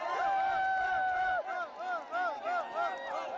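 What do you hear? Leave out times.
Cricket stadium crowd cheering and shouting together.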